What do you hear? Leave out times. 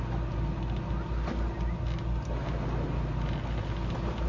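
A fishing boat's engine running with a steady low drone, with creaking from the boat's fittings over it.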